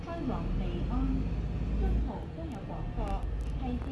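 People talking inside a moving bus over the low rumble of the bus in motion; the rumble eases about two and a half seconds in.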